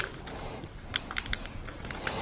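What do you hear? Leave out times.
Brown paper crinkling and rustling under the fingers as string is passed around a paper-wrapped cartridge bundle and knotted, with many small sharp clicks.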